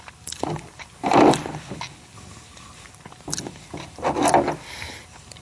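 A leather tie string being pulled out of a slot concho with needle-nose pliers: a few short rubbing sounds and small clicks of leather and metal, the loudest about a second in, with near quiet between.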